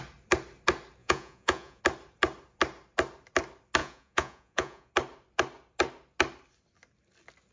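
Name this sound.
tapping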